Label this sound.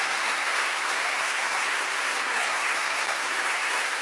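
applause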